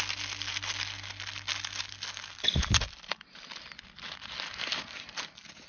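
Plastic wrapper of a pocket pack of paper tissues crinkling as it is opened and a tissue is pulled out. A loud low thump about two and a half seconds in.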